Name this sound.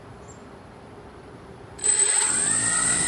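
drone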